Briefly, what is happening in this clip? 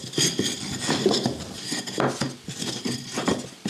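Thin wooden tambour-door slats clicking and clattering against one another and the workbench as they are handled, laid side by side and pushed together, in a run of irregular sharp knocks.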